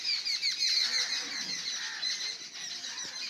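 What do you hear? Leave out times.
A flock of crows mobbing a perched owl, squawking and cawing harshly and without pause in a dense, chattering din.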